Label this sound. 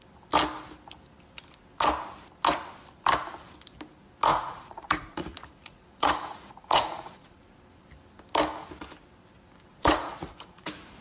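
slime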